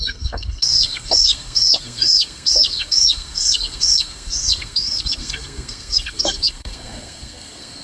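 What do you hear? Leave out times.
Chickens calling.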